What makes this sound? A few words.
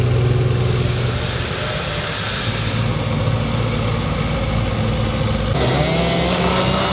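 chainsaw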